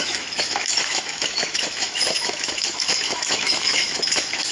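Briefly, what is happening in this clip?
Hoofbeats of a pair of draft horses on a gravel lane, an irregular run of crunching steps that grows steadily louder as the team pulling a cart approaches.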